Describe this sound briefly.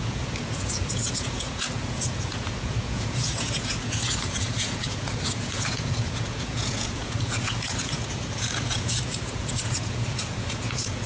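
Origami paper being folded and creased by hand: faint, irregular crisp crackles and rustles of the stiff paper, coming in clusters as the folds are pinched and pressed.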